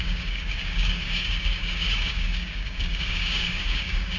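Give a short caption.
Motorcycle engine running while riding through traffic, with wind rushing over the bike-mounted microphone as a steady rumble and hiss.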